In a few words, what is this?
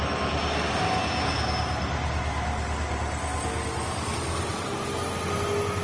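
diesel locomotive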